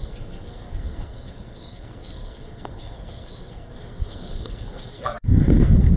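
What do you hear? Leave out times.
Small birds chirping, many short high calls repeating over a quiet background.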